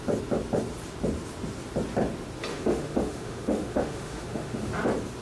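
Marker writing on a whiteboard: a quick run of short, irregular strokes and taps as words are written out by hand.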